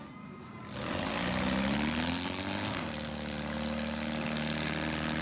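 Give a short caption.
Four-cylinder demolition derby car engines revving hard, their pitch climbing and falling again and again as the cars accelerate and spin on dirt.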